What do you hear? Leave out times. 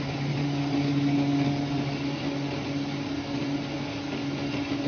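CNC oscillating knife cutter with a 400 W oscillating knife running as it grooves 50 mm polyester fiber felt board, a steady mechanical hum.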